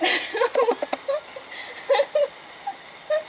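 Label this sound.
laughter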